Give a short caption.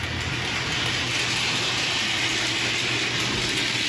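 HO-scale model of Edward from Thomas & Friends running on its track pulling a coach: a steady whir of the small electric motor and wheel noise on the rails.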